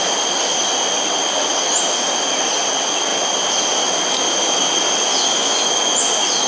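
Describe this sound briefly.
Steady outdoor insect chorus: several high, continuous trilling tones over an even background noise.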